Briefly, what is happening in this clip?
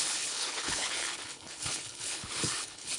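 Plastic wrapping and styrofoam packing blocks rustling and scraping against a cardboard carton as a water pump is pulled out of its box.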